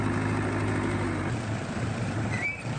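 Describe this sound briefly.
A large engine running steadily.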